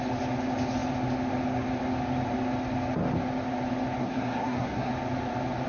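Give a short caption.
Steady hum of a kitchen fan motor with a low, even tone.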